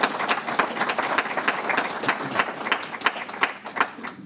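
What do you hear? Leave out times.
Audience applauding.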